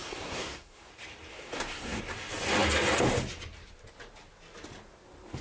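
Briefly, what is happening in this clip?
OSB boards being lifted and slid off a stack: wood scraping and rubbing against wood.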